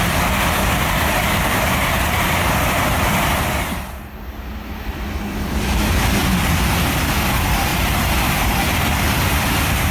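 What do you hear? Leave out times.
Great Western Railway passenger trains running through a station at speed.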